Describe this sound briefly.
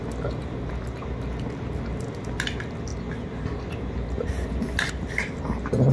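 Kittens eating wet canned food from stainless steel bowls: chewing and licking, with a plastic spoon clicking and scraping against the metal bowl.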